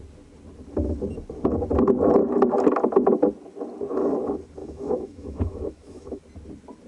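Handling noise aboard a fishing kayak: irregular rustling and short knocks as hands work at fish and tackle on the hull. The noise is loudest from about one to three and a half seconds in, then comes in smaller bursts, over a low rumble of wind on the microphone.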